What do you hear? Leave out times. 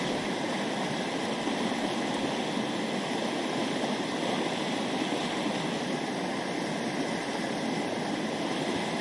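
River water running steadily over rocks and through a riffle in a shallow, rocky stream.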